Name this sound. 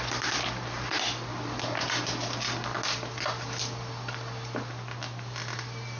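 vinyl sheet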